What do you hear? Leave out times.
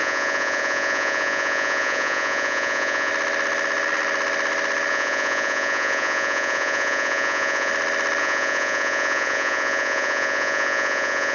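MacBook's cooling fan and hard drive running steadily while it boots, a constant hum with several fixed whining tones.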